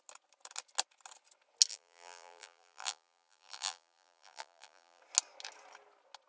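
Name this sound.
wrench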